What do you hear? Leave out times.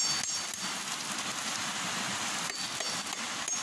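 Machete blade striking a coconut again and again to crack it open.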